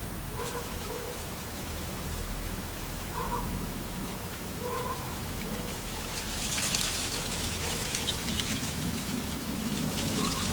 Soundscapes > Nature
Winter 21Dec2025 DeadLeaves
The rustle of dead leaves (Japanese knotweed) recorded on the 21st december 2025 1pm, with a mild wind. A neighbour dog, some car and planes, winter birds. 2 x EM272 Micbooster microphones & Tascam FR-AV2
bourgogne, cold, dead-leaves, field-recording, rustle, weather, wind, winter